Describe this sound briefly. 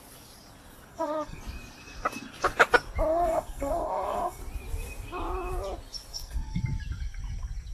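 Domestic chickens clucking in short, scattered calls, with thinner, higher chirps among them.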